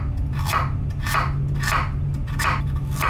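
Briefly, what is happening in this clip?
Kitchen knife slicing whole carrots into rounds on a wooden cutting board.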